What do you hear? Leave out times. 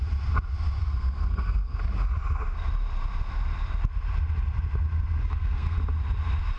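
Heavy wind rumble and road noise on an action camera mounted low on the body of a moving Mini Cooper S, steady throughout, with a fainter steady hum above it.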